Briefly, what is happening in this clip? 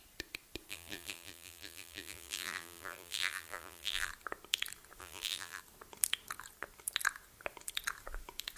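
Close-miked ASMR toothbrushing sounds: a dense stream of quick, crisp clicks and scratchy brushing strokes from a toothbrush with toothpaste, mixed with wet mouth clicks.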